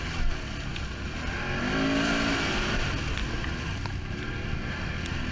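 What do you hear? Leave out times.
Off-road vehicle engine running and revving up and down over and over, with a few sharp knocks along the way.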